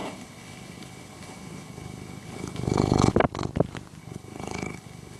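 Tabby cat purring steadily while suckling on a soft fleece housecoat. About three seconds in, a close, louder rustle with two sharp knocks breaks over the purr.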